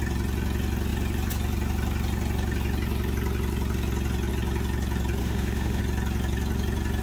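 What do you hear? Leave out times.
McCormick International AW6 tractor's kerosene-burning four-cylinder engine idling steadily.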